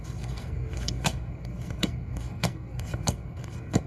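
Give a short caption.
A stack of 2022 Topps baseball cards being flipped through one by one by hand.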